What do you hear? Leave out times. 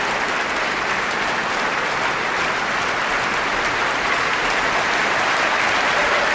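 Large concert-hall audience applauding steadily after a performance, a dense even clapping.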